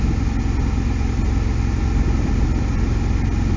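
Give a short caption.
Motorcycle riding along at a steady cruising speed: engine and wind noise heard from on the bike as an even, steady low rumble.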